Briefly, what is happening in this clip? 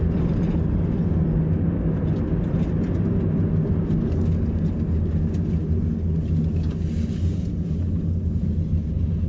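A car driving along a road, heard from inside the cabin: a steady low engine drone with tyre and road noise.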